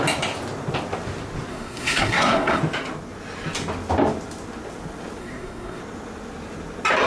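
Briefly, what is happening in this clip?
Metal muffin tins clattering and knocking against the wire oven rack as they are slid into the oven.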